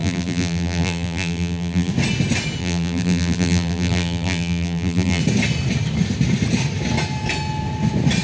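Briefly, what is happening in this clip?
Passenger coaches of the 15104 Gorakhpur Intercity Express passing at speed close by, their wheels clattering over rail joints in a steady, repeating rhythm.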